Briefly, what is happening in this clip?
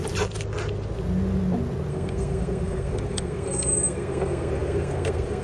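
Jeep engine and drivetrain running steadily at low speed, heard from inside the cab while crawling along a dirt trail.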